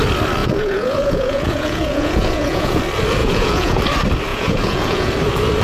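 Sur Ron Ultra Bee electric dirt bike's motor whining as it rides, its pitch wavering up and down with the throttle, over frequent short knocks.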